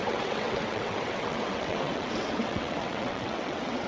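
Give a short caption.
Shallow rocky stream babbling and rushing steadily.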